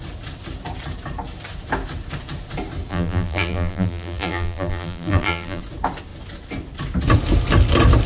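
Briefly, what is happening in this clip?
Ground pork sizzling in a cast iron skillet as it is stirred and broken up with a wooden spoon and spatula, with scrapes and clicks against the pan.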